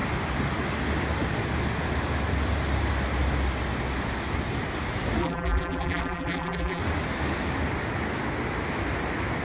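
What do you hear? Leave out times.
Fast, muddy floodwater rushing and churning in a concrete-lined channel: a steady, even roar of turbulent water.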